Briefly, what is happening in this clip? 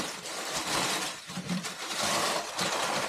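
Plastic wrapping and crumpled packing paper rustling and crinkling as they are pulled out of a cardboard box, with a few sharper crackles.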